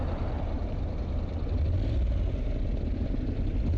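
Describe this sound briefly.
Heavy wind noise over a helmet-mounted camera's microphone as a Honda NC700X parallel-twin motorcycle runs at highway speed, with the engine underneath.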